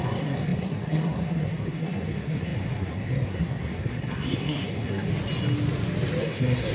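Steady road-traffic noise with a low rumble.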